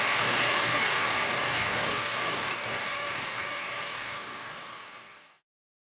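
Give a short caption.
Steady machine hum of swimming-pool circulation pumps in a plant room.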